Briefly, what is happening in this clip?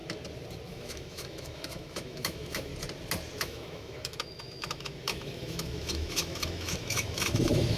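Screwdriver working the CPU heatsink's retaining screws on an all-in-one PC's motherboard: scattered small metal clicks and ticks.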